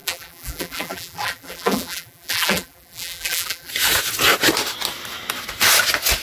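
Handling of paper craft items: rustling and small taps of cardboard and paper, a small cardboard box set down on a craft mat and then a cutting-die packet picked up and handled.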